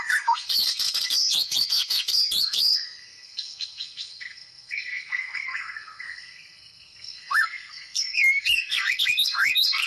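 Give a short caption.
White-rumped shama (murai batu) singing loudly. Long runs of rapid, fast-repeated notes alternate with quieter, varied warbling phrases, over a steady high-pitched whine.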